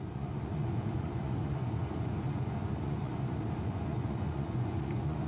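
A steady low hum under an even hiss from a running machine, with no change in pitch or level.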